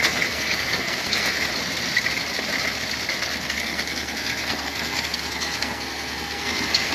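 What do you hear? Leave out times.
Excavator-mounted hydraulic drum cutter grinding into a concrete wall: a continuous loud grinding over the Liebherr excavator's running engine.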